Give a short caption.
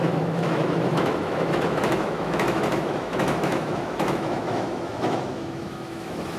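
Electric multiple-unit train passing close by. A steady hum as it approaches.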